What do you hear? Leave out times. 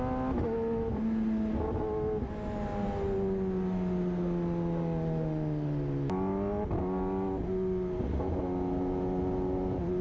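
Kawasaki ZX-10R inline-four sport bike engine under way, heard from the rider's seat. The engine note climbs and sags with the throttle and jumps suddenly several times as the rider changes gear.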